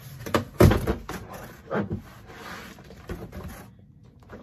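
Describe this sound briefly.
Cardboard shipping box and its packaging being handled and opened: several knocks and thumps.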